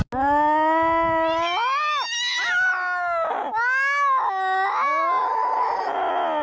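A domestic cat yowling: a string of long, drawn-out meows whose pitch rises and falls, with short breaks between them.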